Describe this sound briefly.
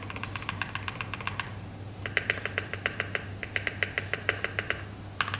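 Fast typing on a 60% mechanical keyboard with lubed JWICK Black linear switches fitted with 0.15 mm switch films. The keystrokes come in several quick runs separated by short pauses.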